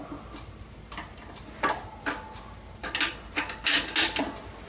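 Irregular sharp metallic clicks and ticks from a hydraulic shop press as it is worked to press a universal-joint bearing cap into a drive shaft yoke, mostly in the second half and loudest about four seconds in. The cap is binding and not going in.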